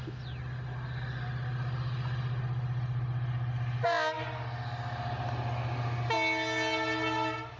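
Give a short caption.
EMD WDP-4 diesel locomotive's two-stroke engine running under power, its steady low drone growing louder as it approaches.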